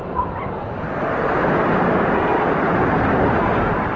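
Water rushing and splashing around an inner tube sliding down a fibreglass waterslide, louder from about a second in as the tube pushes through the water near the bottom.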